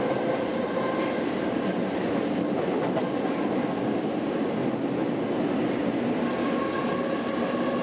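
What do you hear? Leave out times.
An MF67 Paris metro train running through a tunnel, heard from inside the car: a steady rolling roar with motor whine.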